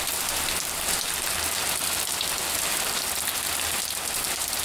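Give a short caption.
Heavy rain falling outdoors close to falling water: a steady, dense patter of countless drops with a low rumble underneath. Recorded in mono on a handheld recorder's built-in mic with no low-cut filter.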